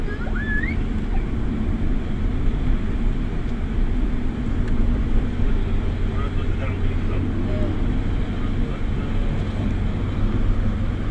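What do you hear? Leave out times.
Steady low rumble of a moving vehicle, engine and road noise heard from inside the cabin while driving.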